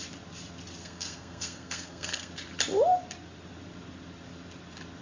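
Oracle cards being shuffled and handled, a series of soft clicks and flicks of card stock. About two and a half seconds in, a woman gives a short rising "ooh" as she looks at a card.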